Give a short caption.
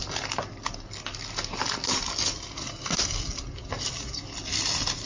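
Plastic wrapping being torn and crinkled by gloved hands as a sealed trading-card box and a card pack are opened, with scattered clicks and scrapes.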